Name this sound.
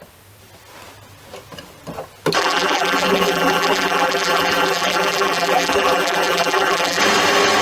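hacksaw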